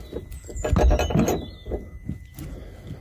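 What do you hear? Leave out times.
Metal clicks and clinks from a wrench working the nut on top of the front shock absorber mount, coming in irregular bursts.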